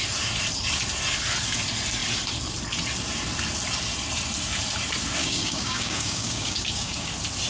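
Water spraying steadily from a garden-hose nozzle onto a dog's wet coat as it is rinsed off, a continuous even hiss of running water.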